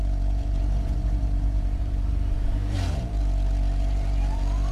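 A steady, low engine-like drone from a toy vehicle's sound, its pitch dropping sharply about three seconds in, with a faint rising tone near the end.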